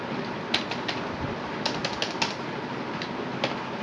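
Computer keyboard keys clicking as text is typed: about ten separate keystrokes, several in a quick run around one and a half seconds in, over a steady background hiss.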